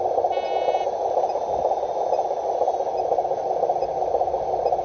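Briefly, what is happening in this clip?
Steady noisy drone of a scale RC dump truck's electric motor and gearbox as it crawls over dirt.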